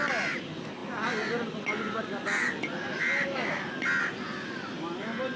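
A cleaver chopping raw chicken on a wooden stump block: five sharp chops at uneven intervals. Crows caw repeatedly in between.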